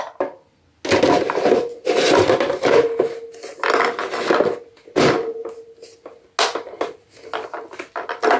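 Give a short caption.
Hard plastic parts of a Samsung VW9000 vacuum's dust container and multi-cyclone unit knocking, clicking and scraping together as they are handled and taken apart, in short irregular bursts.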